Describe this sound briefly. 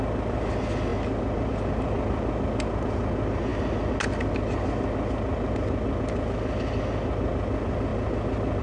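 A steady low mechanical hum.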